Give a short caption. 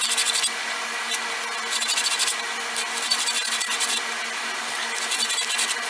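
Hand sanding with 100-grit sandpaper over a wooden knife handle and its peened brass pins.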